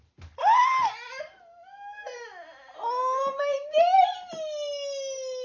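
Toddler boy whining and crying: a loud wail about half a second in, more whiny cries, then one long drawn-out whine sliding slowly down in pitch near the end. His mother puts the whining down to hunger.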